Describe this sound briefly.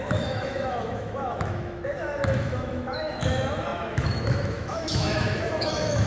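A basketball being dribbled and bounced on a hardwood gym floor during a pickup game, with sneakers squeaking briefly a few times, in a large echoing gym.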